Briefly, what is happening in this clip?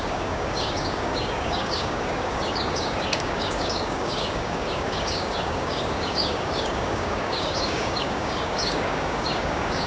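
Small birds chirping, many short high notes in quick succession throughout, over a steady rushing background.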